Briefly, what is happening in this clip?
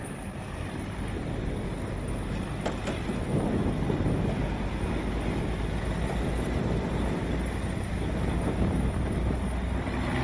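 Heavy-duty tow truck's diesel engine running steadily.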